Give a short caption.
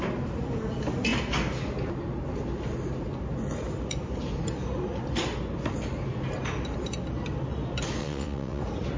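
Noodles being slurped in mouthfuls, with chopsticks and dishes clicking now and then over a steady hum of restaurant room noise.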